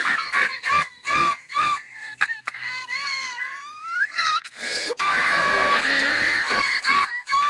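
High-pitched, wheezing, shrieking laughter: a run of quick squeals that rise and fall, then a long strained shriek, then a few more squeals near the end.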